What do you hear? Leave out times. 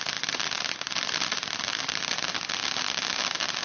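Dominator Insane Intensity 500g firework fountain burning with a dense, continuous crackle.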